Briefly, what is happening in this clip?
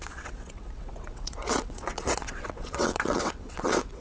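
Close-miked eating sounds from a person.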